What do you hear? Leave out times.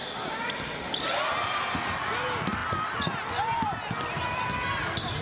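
Live basketball game sound in a large gym: many spectators' voices overlapping, with a basketball bouncing on the hardwood court.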